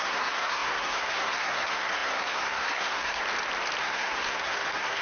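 Studio audience applauding: many hands clapping together in a steady, dense wash.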